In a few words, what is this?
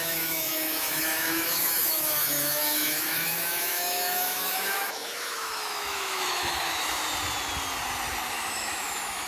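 circular saw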